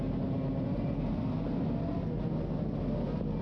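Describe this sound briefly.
Motorcycle engine idling steadily close by, a loud, even low-pitched running sound with no revving.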